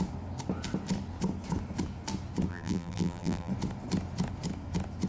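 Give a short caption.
Cleaver chopping garlic cloves on a round wooden chopping block.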